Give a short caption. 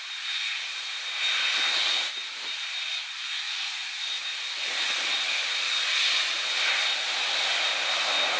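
Jet airliner engines running: a steady high whine over a rushing noise that swells and fades several times.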